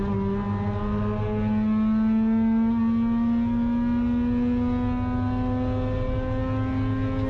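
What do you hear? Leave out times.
Mazda RX-8's two-rotor Renesis rotary engine, the 192 hp 4-port version with a long-tube exhaust and Borla muffler, pulling hard under load with its pitch climbing slowly.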